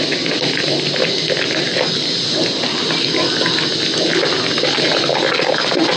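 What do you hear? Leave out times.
Hands squeezing and kneading soaked, mushy Lervia milk soap in a basin of thick lather: wet squishing with many small crackles and pops of foam.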